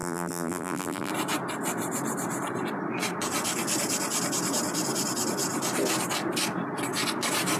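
AnB Eagle pencil hatching on drawing paper: a faint, continuous scratching of the lead across the sheet, with quicker, more separate strokes near the end.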